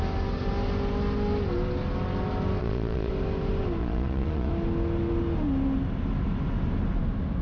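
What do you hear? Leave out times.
2020 GMC Sierra's 2.7-litre turbocharged four-cylinder running at full throttle down the quarter mile.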